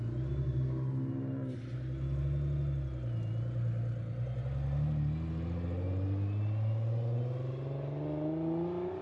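Car engine running loud and low, then rising steadily in pitch through roughly the second half as the car accelerates.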